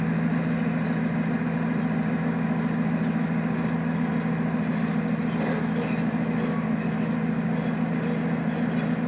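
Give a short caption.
Heavy diesel engines of a bulldozer and a semi truck running at a steady pitch: a constant low drone with a light clatter over it.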